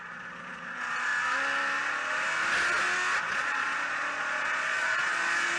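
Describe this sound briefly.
Race car engine heard from inside the cockpit at speed: a long full-throttle pull rising in pitch.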